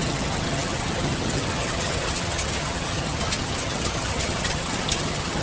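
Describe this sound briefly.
Steady heavy rain falling.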